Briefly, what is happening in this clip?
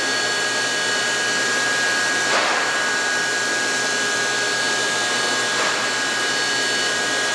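A 2001 Kiwa KNH400 horizontal machining center running under power: a steady machine hum and hiss with several steady tones.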